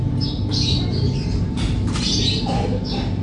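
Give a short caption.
Small birds chirping and tweeting over and over, with short high calls and sweeping whistles, mixed with light clinks and taps of cookies being set down on a ceramic plate; a low steady hum runs underneath.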